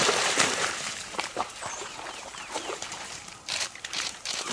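African wild dogs splashing through and leaping across a shallow muddy pool, the splashing loudest right at the start. A few short high chirps are heard in between.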